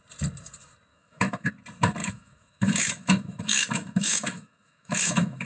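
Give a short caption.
Ratchet spanner worked back and forth on a bolt of a front wheel hub, clicking. A few scattered knocks come first.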